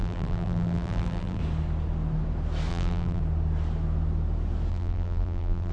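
Steady low mechanical hum and rumble with a hiss of noise over it; the hiss swells briefly about two and a half seconds in.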